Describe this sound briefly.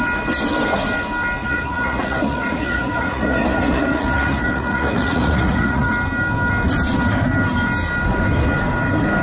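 Double-stack intermodal container well cars rolling past at trackside: a steady heavy rumble of wheels on rail with scattered clicks and clatter, joined by a thin high ringing that holds at an even pitch.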